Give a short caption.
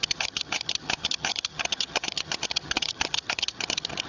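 Rapid, continuous finger tapping on a smartphone and its case, held right up against the ear of a binaural microphone.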